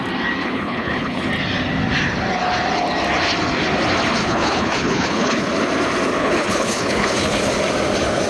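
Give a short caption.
Bombardier Global-series business jet on final approach, its twin jet engines making a steady whine with a high whistle. A lower tone slowly falls in pitch as the jet comes nearer and grows louder.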